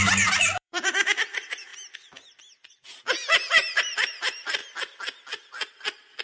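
Laughter: a run of rapid, high-pitched giggling bursts that starts right after a sudden cut about a second in. It thins out briefly and comes back stronger about three seconds in.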